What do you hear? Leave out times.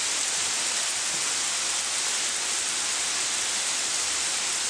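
Heavy rain pouring onto a puddled asphalt parking lot, a steady, even hiss that neither swells nor fades.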